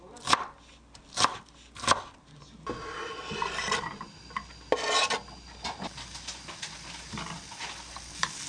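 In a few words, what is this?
knife chopping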